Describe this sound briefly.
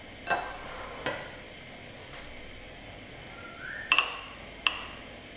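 Metal spoon clinking against ceramic bowls while avocado is spooned onto pancakes.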